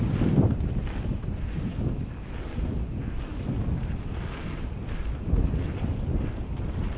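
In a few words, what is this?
wind noise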